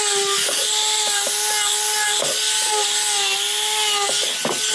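Small angle grinder with a hook-and-loop sanding disc, running at a steady whine while the abrasive hisses against bare wood. A few short knocks come as the pad touches the board edges.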